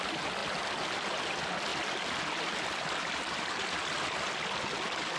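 Shallow rocky creek running over stones: a steady, even rush of rippling water.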